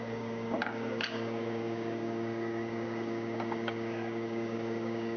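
A steady mechanical hum made of several even tones, with a few light wooden clicks and knocks about a second in and again near four seconds in, as small wooden fixture pieces are set into a coaster jig on the CNC router bed.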